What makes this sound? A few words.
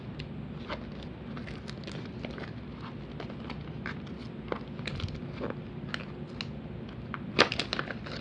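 plastic wrapping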